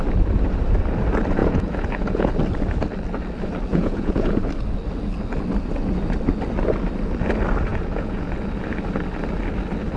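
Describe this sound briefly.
Mountain bike riding down a rough, flint-strewn trail: tyres rolling over stones and the bike rattling with many small knocks, over wind buffeting the microphone.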